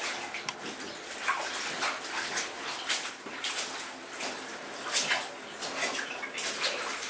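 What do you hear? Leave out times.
Water sloshing and splashing in a bathtub as a long pole repeatedly plunges into and stirs a cotton tent flysheet soaking there, in irregular swishes.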